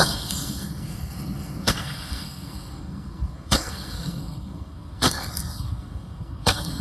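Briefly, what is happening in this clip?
Hand-held Feeria Roman candle firing its shots one after another.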